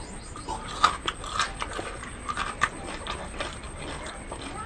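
Close-up eating sounds: chewing and scattered wet mouth clicks and smacks as people eat rice and curry by hand, over a steady background hiss.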